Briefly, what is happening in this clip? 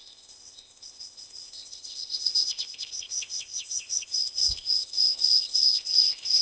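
High-pitched wildlife chirps and trills.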